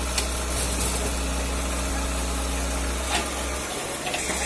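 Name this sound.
backhoe loader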